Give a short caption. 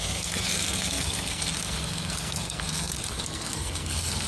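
Spatchcocked chickens sizzling steadily on the hot grate of a Big Green Egg ceramic charcoal grill, with faint crackles from juices dripping onto the coals.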